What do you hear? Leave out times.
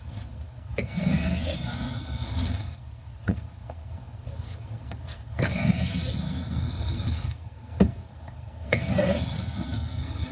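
The blade of a Cattaraugus 225 Quartermaster knife is drawn in slow, gritty strokes across a sharpening stone, with short pauses between strokes and a few sharp clicks.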